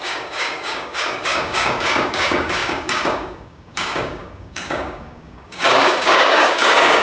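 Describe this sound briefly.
Cordless drill driving a screw into a wooden window frame, heard as a run of rapid rhythmic pulses that grow louder.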